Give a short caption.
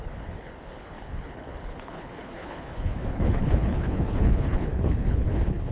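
Mountain bike rolling over snow, its tyres crunching, with wind buffeting the camera's microphone.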